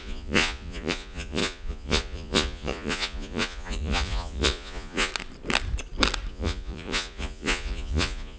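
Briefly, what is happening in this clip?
Raw basmati rice grains being chewed and crunched between the teeth, close to the microphone.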